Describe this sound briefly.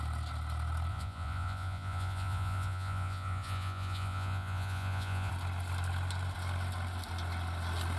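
Swaraj tractor's diesel engine running steadily as the tractor drives through a field of dry crop stalks.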